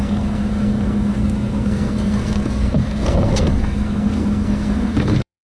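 Newport Vessels 55 lb thrust electric trolling motor running at full speed on PWM control, a steady hum under wind noise on the microphone and water moving past the kayak. The sound cuts off abruptly to silence near the end.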